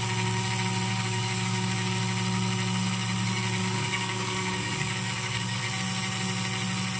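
CNC spindle motor running at a steady speed with a small drill bit, drilling through-holes in a copper-clad FR4 circuit board. An even electric hum and whine.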